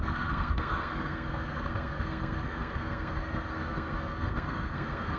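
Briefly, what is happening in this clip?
Motorboat running at speed: a steady engine drone under wind on the microphone and water rushing past the hull.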